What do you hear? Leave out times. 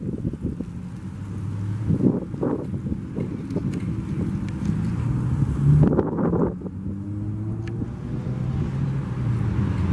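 Wind rumbling on a handheld camera's microphone while walking, with the hum of vehicle engines underneath and many small knocks from handling and steps.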